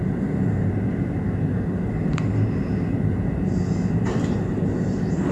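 Elevator running in its shaft with a steady low hum as the car comes up, a single sharp click a little before halfway through, and the elevator doors starting to slide open near the end.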